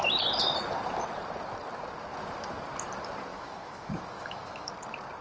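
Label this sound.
bird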